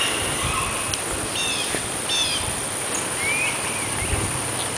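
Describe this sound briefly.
Outdoor rural ambience.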